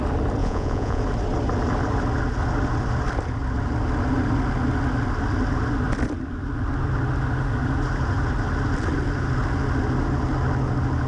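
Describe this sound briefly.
Wind rushing over a GoPro's microphone on a fast road-bike descent, mixed with the hum of the tyres on the asphalt: a loud, steady rush.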